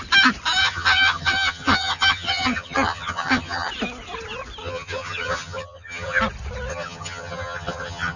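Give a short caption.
A flock of chickens clucking and calling over a pile of vegetable scraps, with many short taps that fit beaks pecking at the food.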